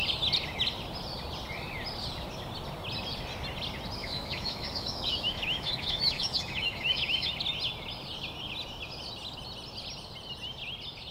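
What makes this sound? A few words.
birds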